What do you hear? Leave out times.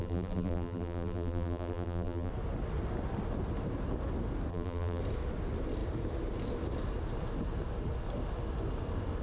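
Steady wind rushing over the camera microphone while riding a bicycle, with a low rumble and a faint steady hum throughout.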